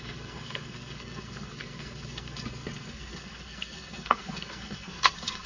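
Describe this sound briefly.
A wooden spoon stirring and scraping a chopped mixture in a glass bowl, with many quick clicks and knocks against the glass.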